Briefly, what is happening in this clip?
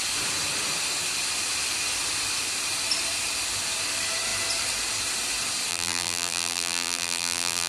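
Steady loud hiss with several high steady tones: industrial machinery noise in an autoclaved aerated concrete plant's autoclave hall.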